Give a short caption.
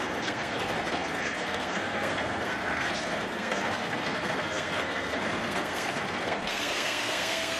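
Heavy rain pouring down, a dense steady hiss.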